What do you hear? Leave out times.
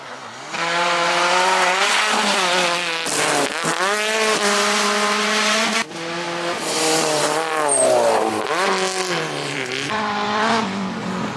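Small four-cylinder rally cars at full throttle on a gravel stage, engines revving high and falling as they change gear and lift. Several separate passes follow one another with abrupt cuts, the third one quieter and further off.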